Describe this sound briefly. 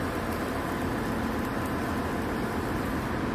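Electric arc welding on a flanged steel pipe, a steady crackle over a constant heavy machinery drone.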